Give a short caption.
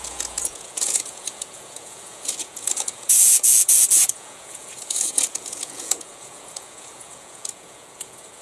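Airbrush triggered during cleaning, blowing hissing blasts of compressed air and thinner.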